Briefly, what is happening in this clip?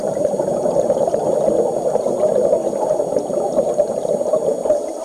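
Scuba regulator exhaust bubbles from a diver breathing underwater.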